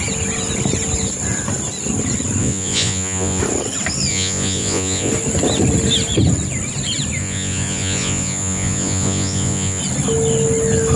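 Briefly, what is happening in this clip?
Outdoor ambience of scattered small bird chirps and calls over a low rumble.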